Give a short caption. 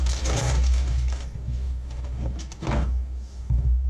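Kitchen tap running into a metal sink as a whole raw chicken is rinsed under it.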